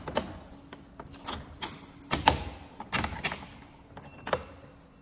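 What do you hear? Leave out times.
Scattered clicks, knocks and rattles of metal door hardware being fitted into an aluminium door: handle, spindle and a key cylinder with its keys jangling.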